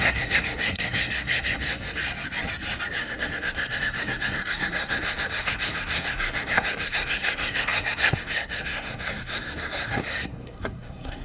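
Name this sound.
wire brush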